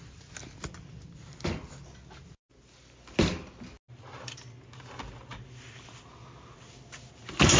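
A wire shopping cart being pushed and handled: a low steady rumble with a few knocks as items knock about in the basket, the loudest a sharp clatter near the end. The sound cuts out abruptly twice for a moment.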